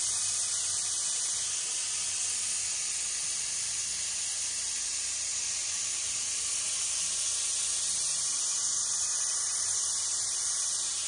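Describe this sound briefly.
Air-powered spray gun spraying glue: a steady hiss of air and adhesive mist that starts suddenly and keeps on at an even level.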